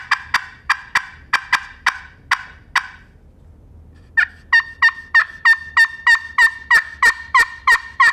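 Glass-surfaced pot-style turkey friction call worked with a wooden striker, imitating a hen turkey. It gives a run of short, sharp notes, then about a second's pause, then a fast, loud series of notes about three a second, each breaking from high to low. This is a loud locating call.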